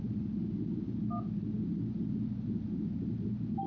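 A single short telephone keypad (DTMF) tone, two notes sounding together, about a second in, over a low steady hum. Just before the end the voicemail system's recorded voice starts through the phone's speaker.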